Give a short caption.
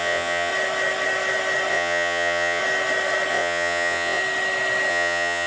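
Small handheld craft heat gun running steadily, a constant blowing with a fixed whine.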